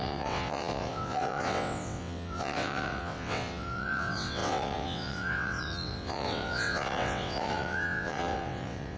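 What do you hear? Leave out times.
Badminton rackets striking a shuttlecock in rallies.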